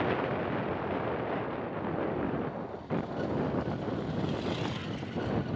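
Motorcycle engine running while riding on a dirt road, with wind buffeting the microphone; the sound dips briefly about halfway through.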